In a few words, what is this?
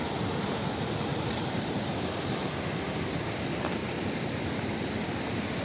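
stream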